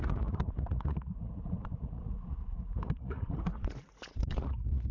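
Loud muffled gurgling and sloshing of pond water over the camera's microphone as it is dunked under the surface, with splashing as it breaks back out about three and a half seconds in.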